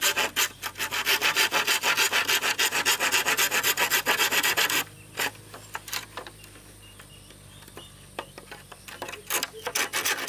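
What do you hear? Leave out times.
A hand tool working wood with rapid rasping strokes, sawing or filing, in loud bouts that stop and start, with quieter scraping between them.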